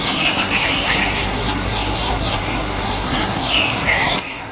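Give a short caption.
Many birds chirping and chattering, with short high calls overlapping throughout.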